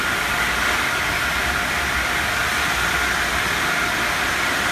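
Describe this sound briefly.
Water spray and machinery of a Peco tunnel car wash heard from inside the car: a steady rush of spray with a low rumble and a faint steady whine.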